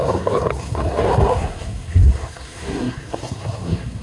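Large black-and-white steer breathing close to the microphone as it noses at a feed bowl: two long breaths in the first second and a half, then a short low thump about two seconds in.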